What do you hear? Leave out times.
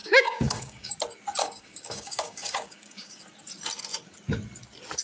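Handling noise from a phone: irregular rustling and clicks.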